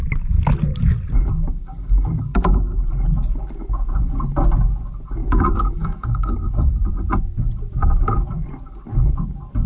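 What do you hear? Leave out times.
Sea water sloshing and rumbling around a boat-mounted action camera.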